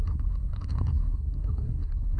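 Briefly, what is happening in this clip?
Chevy Colorado ZR2 pickup driving on a dirt-and-gravel road, heard inside the cab: a steady, loud low rumble of tyres and running gear, with frequent small clicks and rattles throughout.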